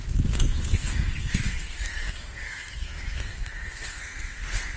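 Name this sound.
bird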